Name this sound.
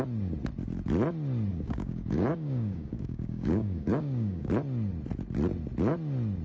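motorcycle exhaust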